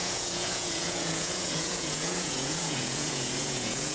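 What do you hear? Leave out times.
Turbocharged diesel engine of a super farm pulling tractor running flat out under load, with a dense hiss over the engine note.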